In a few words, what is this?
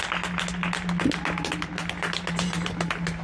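clapping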